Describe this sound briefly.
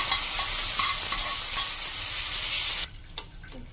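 Hot tempering oil with cumin, mustard seeds, dried red chillies, garlic and curry leaves sizzling loudly as it is poured into ambade ki chutney (sorrel-leaf and chana dal chutney) in a steel pot.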